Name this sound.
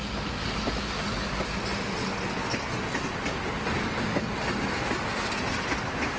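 freight train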